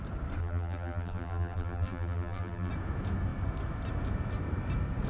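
Honda Monkey's 125 cc single-cylinder engine running at a steady cruising speed, with rushing noise over it. A light clicking repeats about twice a second; the rider puts the bike's noise down to a drive chain that is far too loose.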